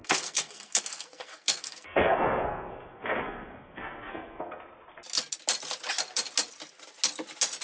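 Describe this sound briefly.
Wall demolition: plaster and wooden lath being knocked and pried off the studs, with repeated sharp strikes, cracking and clattering.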